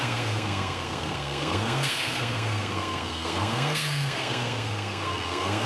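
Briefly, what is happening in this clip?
Remapped turbocharged four-cylinder engine of an Alfa Romeo MiTo revved at standstill in repeated blips, each rising and falling, with a short stretch of idle between them. It is heard first from the cabin.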